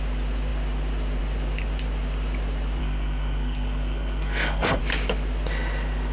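A few sparse small clicks of plastic model-kit parts being handled and worked by hand, as the holes in a part are enlarged. The sharpest click comes about four and a half seconds in, followed by two lighter ones. A steady low electrical hum runs underneath.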